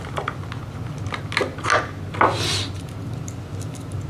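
Clear plastic packaging crinkling and clicking as it is handled, with a few sharper crackles and a short swish about two seconds in.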